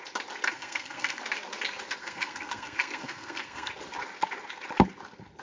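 A small audience clapping, a dense patter of hand claps that fades out near the end. A single sharp knock, the loudest sound, comes about four and a half seconds in.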